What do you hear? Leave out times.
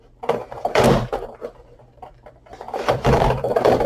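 An action figure's cardboard-and-plastic box being pried and pulled open by hand.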